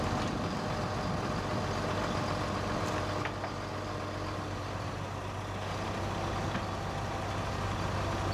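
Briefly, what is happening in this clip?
Volvo articulated dump truck's diesel engine running steadily under load as the truck climbs the ramps onto a lowbed trailer.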